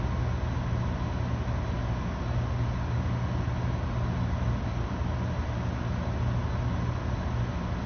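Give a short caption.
Steady hum and fan noise from running computer and network equipment, with a low electrical hum underneath.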